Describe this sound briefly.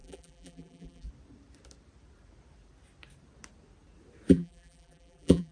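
Serrated kitchen knife cutting through kinetic sand.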